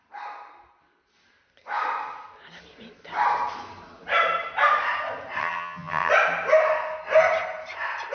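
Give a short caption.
A dog making a long run of short whining, yowling calls, each rising into a held note.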